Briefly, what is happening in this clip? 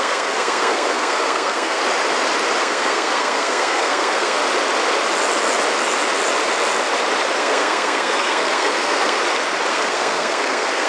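Fast rapids of a rocky mountain river, whitewater rushing over and around boulders in pocket water.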